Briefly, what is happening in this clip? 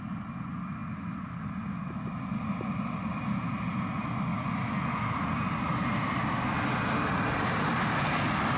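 Twin jet engines of an Airbus A321 at takeoff power during its takeoff roll.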